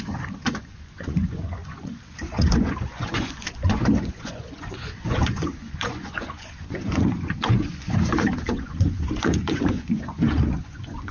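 Water lapping and slapping against the hull of a small fishing boat, with irregular knocks and splashy surges.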